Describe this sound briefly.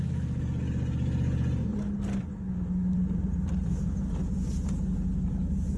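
1995 Jeep Grand Cherokee's 5.2-litre V8 running through a straight-pipe exhaust with no catalytic converter, heard from inside the cabin while driving. The deep exhaust drone rises and falls in pitch as the engine pulls and the gears change.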